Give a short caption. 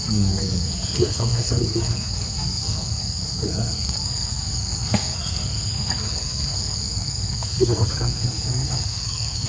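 Steady insect chorus: a continuous high buzzing held at two pitches, over a low rumble, with a few sharp clicks and faint rustles scattered through it.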